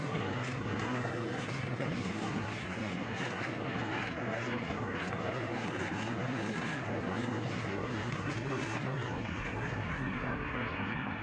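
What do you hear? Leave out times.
Aircraft flying overhead: loud, steady engine noise with a slowly sweeping, phasing tone as the plane passes.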